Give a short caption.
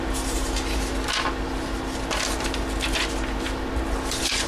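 A marker writing on paper, with cards and slips handled on a desk: a string of short scratchy strokes and rustles over a steady background hum.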